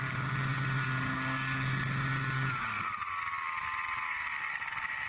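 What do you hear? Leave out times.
Model glider's motor and propeller running with a steady whine over rushing wind.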